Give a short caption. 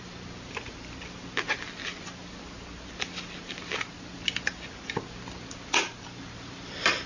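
Small clicks and taps from a vintage Dorset Fifth Avenue metal powder compact being handled, scattered irregularly.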